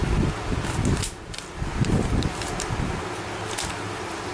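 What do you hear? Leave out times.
A plastic 3x3 Rubik's cube being scrambled by hand: rapid, irregular clicks and clacks as its layers are turned, over a steady low hum.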